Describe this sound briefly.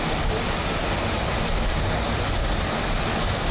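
Steady outdoor ambience: a constant high-pitched insect drone over a low, uneven rumble of wind on the microphone.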